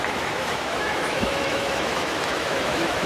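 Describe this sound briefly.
Steady indoor swimming-pool ambience while freestyle swimmers race: an even wash of water splashing and crowd noise.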